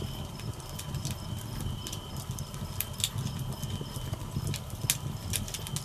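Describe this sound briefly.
Wood fire crackling in a stone hearth, burning down to embers: scattered sharp pops over a steady low rumble.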